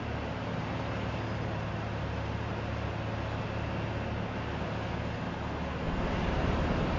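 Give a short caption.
Roadtec RX500 cold planer milling asphalt: its diesel engine and cutting drum make a steady, dense mechanical din over a low hum.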